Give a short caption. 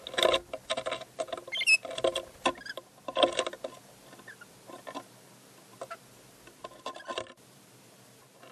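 Rainbow lorikeets biting and chewing at fruit.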